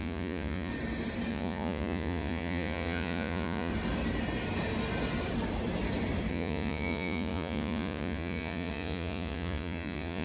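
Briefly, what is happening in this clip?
Freight train cars, tank cars and covered hoppers, rolling past close by: a steady rumble of steel wheels on the rails.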